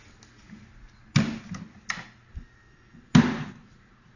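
Hard plastic-and-metal knocks and clicks from the folding handle and body of a Ryobi 40V cordless push lawn mower being handled: two loud clacks about two seconds apart, with lighter clicks between them.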